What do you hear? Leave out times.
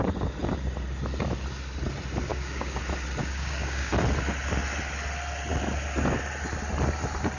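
Ride on a motorcycle through city traffic: wind buffeting the microphone over the motorcycle's engine and the surrounding cars and trucks.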